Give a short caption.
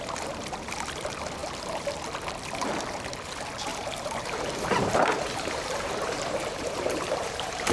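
Courtyard fountain water trickling and splashing steadily into its basin.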